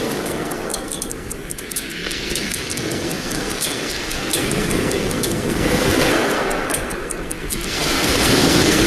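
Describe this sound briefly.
Waves washing against a rocky shore.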